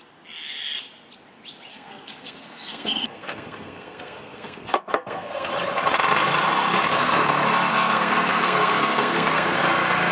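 A handheld power tool starts about five and a half seconds in and runs steadily at a constant pitch while a corrugated roof sheet is fixed to its steel purlins. Before it, birds chirp and two sharp clicks sound.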